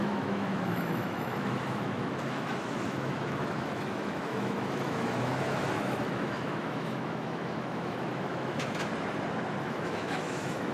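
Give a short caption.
Street traffic: a steady wash of passing cars on a city road.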